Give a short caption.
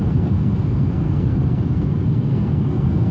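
Cabin noise of a Boeing 757-200 taxiing: a steady low rumble of the engines at low thrust and the airframe rolling over the taxiway, heard inside the cabin.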